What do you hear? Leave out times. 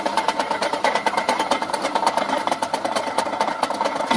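Homemade belt-driven flywheel generator rig running: motor, pulleys and belt turning with a fast, even clatter over a steady whine.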